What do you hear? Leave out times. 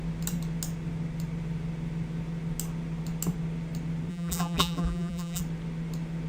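Sparse, irregular computer mouse and keyboard clicks over a steady low electrical hum.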